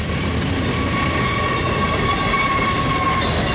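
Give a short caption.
Freight cars rolling through a tight curve: steel wheels screeching against the rails in several high steady tones over a low rumble of wheels on track.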